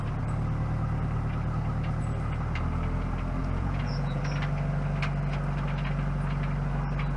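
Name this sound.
tractor engine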